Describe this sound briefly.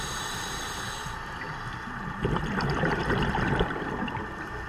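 Scuba diver breathing through a regulator underwater.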